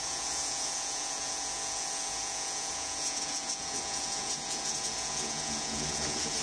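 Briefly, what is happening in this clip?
Starq W3 1800W electric pressure washer running steadily with a high motor whine, its water jet hissing as it blasts fungus off ceramic floor tiles.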